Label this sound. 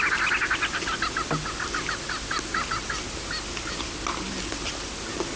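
animal calls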